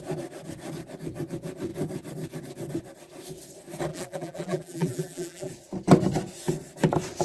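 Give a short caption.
Bamboo toothbrush scrubbing grime out of the floor edge in a tight corner under a bathroom cabinet.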